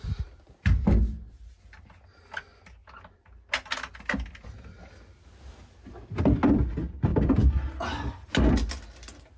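Wooden cabin floorboards and steps being lifted out and set down. There are two heavy knocks about half a second in, a few lighter clicks, then a longer run of bumps and scraping near the end.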